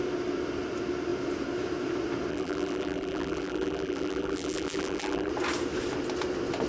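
Steady hum of the hall, with a cluster of sharp knocks and clicks in the second half.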